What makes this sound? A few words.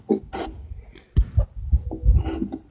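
hand tool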